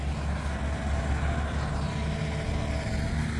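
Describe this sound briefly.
Steady low rumble of heavy diesel construction machinery, an excavator and dump trucks, running.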